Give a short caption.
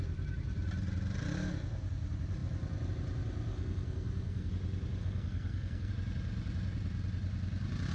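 Polaris RZR side-by-side's engine running steadily under way on a trail.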